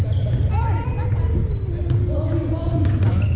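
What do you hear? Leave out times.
Basketballs bouncing on a hardwood gym floor during play, with repeated short thuds throughout in a large, echoing hall. Voices of players and spectators run alongside.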